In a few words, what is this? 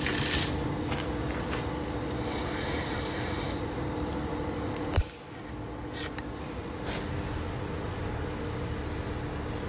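metal tools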